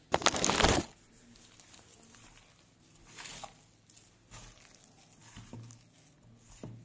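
A hand mixing and pressing atta dough in a steel bowl: soft, irregular patting and squishing. There is a louder rustling burst about half a second long just after the start.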